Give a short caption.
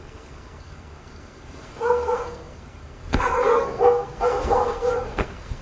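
A dog barking.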